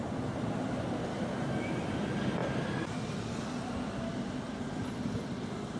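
Steady, even outdoor background noise of a town square, mostly low in pitch, with a single sharp click a little before the middle.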